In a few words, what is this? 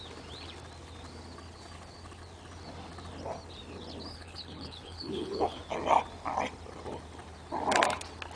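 dog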